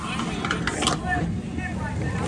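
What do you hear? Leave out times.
Stand-up jet ski engine revving up and down over and over, in rising and falling surges, as the rider throws flips and spins on the water. Voices are heard in the background.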